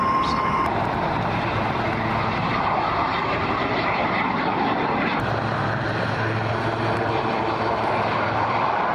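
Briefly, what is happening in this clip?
Jet noise from a de Havilland Vampire FB.52, with its single Goblin turbojet, and a MiG-15UTI on takeoff and climb-out: a steady loud rushing roar.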